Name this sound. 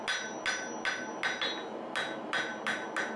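hammer on anvil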